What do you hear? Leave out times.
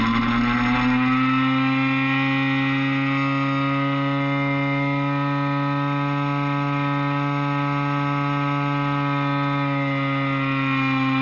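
Single-cylinder DLE-30 two-stroke gas engine of an RC floatplane, heard close from on board.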